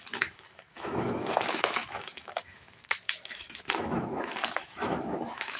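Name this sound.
gym chalk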